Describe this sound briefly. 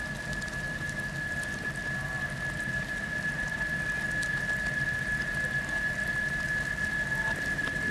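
Water rushing and splashing over rocks, a steady noise that slowly grows louder.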